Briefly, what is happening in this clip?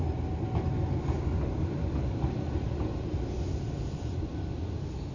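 Keihan 600 series two-car tram running close by on the rails: steady running noise with a faint whine and occasional clicks of wheels over rail joints.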